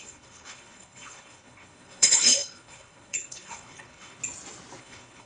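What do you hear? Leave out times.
Fork clinking and scraping against a bowl of noodles during eating, in scattered sharp clicks.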